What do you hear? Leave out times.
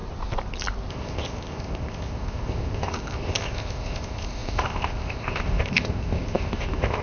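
Close-miked chewing and wet mouth sounds of a person eating rice and squid adobo by hand, with many short clicks and smacks scattered throughout.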